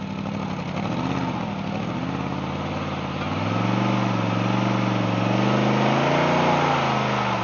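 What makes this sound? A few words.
car engine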